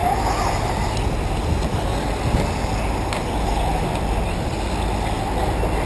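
Wind rumbling on the microphone over the faint, steady running of radio-controlled off-road cars racing on a dirt track, with a couple of light clicks.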